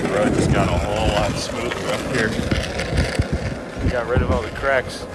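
Longboard wheels rolling on asphalt: a steady low rumble with a few short knocks near the middle, under a man talking.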